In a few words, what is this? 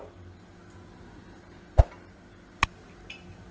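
kitchenware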